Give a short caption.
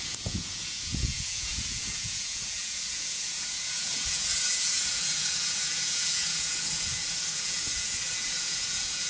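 Steam locomotive hissing loudly.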